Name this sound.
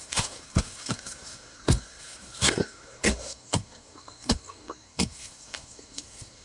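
chopping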